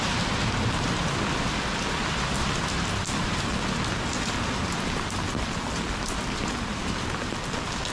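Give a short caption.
Heavy rain falling steadily on the street as an even hiss.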